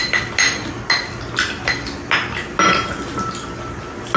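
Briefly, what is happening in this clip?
Spoons and chopsticks clinking and scraping against bowls, among them a stainless steel mixing bowl, during a meal: a scattered run of sharp clinks, a few ringing on briefly.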